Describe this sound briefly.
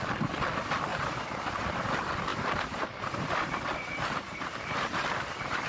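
Wind buffeting the microphone of a phone carried on a moving motorcycle, over the motorcycle's running engine.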